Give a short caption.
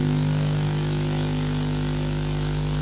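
A steady electrical hum with a hiss over it.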